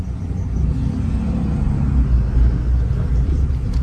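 Domestic cat purring close to the microphone, a low steady rumble that swells about two seconds in.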